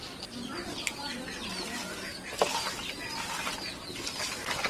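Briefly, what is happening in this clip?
Chickens clucking.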